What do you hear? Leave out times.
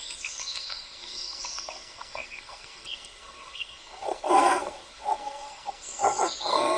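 A run of animal calls: short, high chirping calls scattered throughout.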